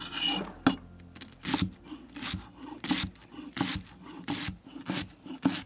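Kitchen knife chopping fresh carrot greens on a wooden log chopping block, a steady rhythm of crisp chops about one and a half a second as the blade cuts through the stems and hits the wood.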